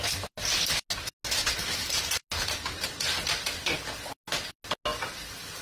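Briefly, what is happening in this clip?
A frying pan of clams and porcini mushrooms in oil sizzling as it is stirred, with crackles and scraping clicks.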